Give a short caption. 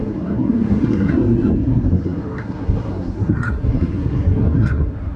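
Wind gusting on the microphone. After a cut, a steel hyper coaster train runs along its track.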